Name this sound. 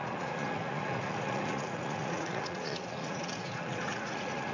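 lathe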